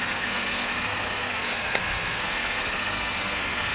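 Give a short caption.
Cordless drill running a small homemade hole saw into a weathered wooden fence board, coring around a ring shank nail.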